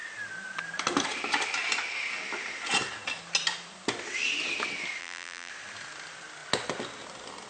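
Toy plane's friction motor whirring in a high whine that falls away as it spins down, heard three times, with sharp clacks of plastic toys set down on a tabletop.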